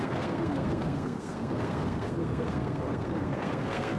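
Engine and gravel-road rumble heard from inside a large tour vehicle as it drives uphill, loud and steady, with wind buffeting the microphone.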